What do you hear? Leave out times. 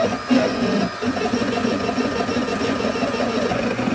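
Stepper motors of a home-built Mendel RepRap 3D printer whining and buzzing as the extruder head moves about printing a plastic part. The tones keep changing pitch and stopping and starting with each move.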